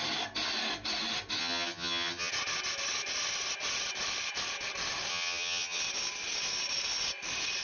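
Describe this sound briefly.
Hand-held turning tool cutting into a coconut-wood blank spinning on a wood lathe: a loud scraping hiss of shavings being peeled off.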